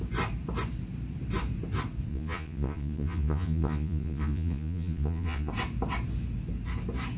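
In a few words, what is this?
pencil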